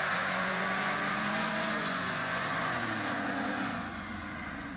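Hovercraft engine running under power with the rush of its fan; the engine note drops about two seconds in and again near four seconds as it eases off.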